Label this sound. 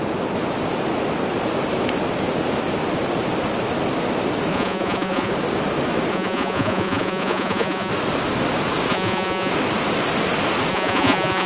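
surf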